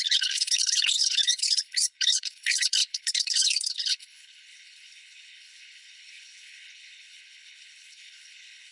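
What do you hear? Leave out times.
High-pitched squeaky chatter in quick bursts.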